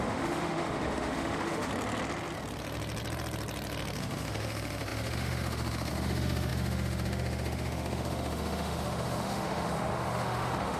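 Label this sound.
drag car engine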